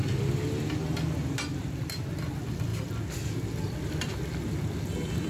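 Whole fish sizzling in shallow oil on a large flat steel griddle, with sharp clicks of metal spatulas tapping and scraping the pan about every half second to second. A steady low rumble runs underneath.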